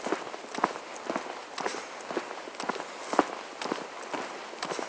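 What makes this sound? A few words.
footsteps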